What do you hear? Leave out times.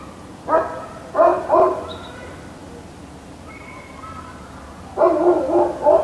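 Short, loud animal calls in two bouts.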